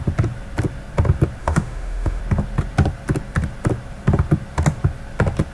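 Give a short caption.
Typing on a computer keyboard.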